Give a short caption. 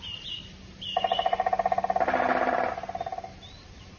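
Great spotted woodpecker drumming.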